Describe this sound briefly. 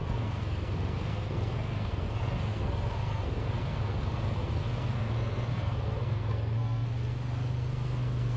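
Engines of a Toro riding lawn mower and the off-road vehicle beside it running steadily at speed on a gravel track: a continuous low engine drone with wind and tyre rush over it.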